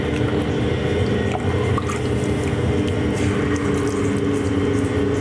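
Electric potter's wheel running with a steady hum, under the wet squelching and slapping of hands and a sponge working the spinning wet clay.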